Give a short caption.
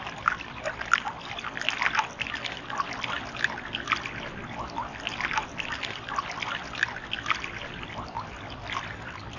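Water trickling and babbling: a steady, irregular patter of small splashes.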